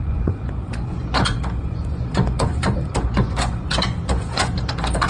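Footsteps crunching over dry fallen leaves and sandy grass: a quick, irregular run of sharp crackles and scuffs, several a second.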